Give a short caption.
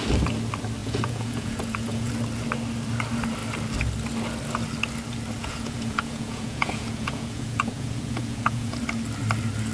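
Spinning reel being cranked to retrieve the line, giving scattered light clicks.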